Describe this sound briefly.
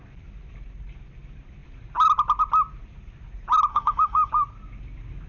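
Zebra dove (perkutut) cooing: three short phrases of rapid, evenly spaced staccato coos, each of five to seven quick notes.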